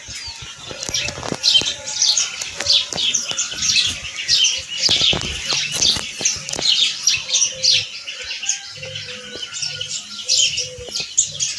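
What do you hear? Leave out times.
Rapid, high-pitched bird chirping: many short chirps in quick succession.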